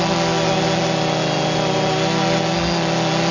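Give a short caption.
Quadcopter drone's motors and propellers running with a steady multi-tone buzz.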